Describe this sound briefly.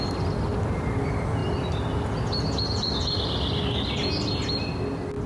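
Several songbirds singing in short repeated phrases and trills, over a steady low background rumble with a faint steady hum.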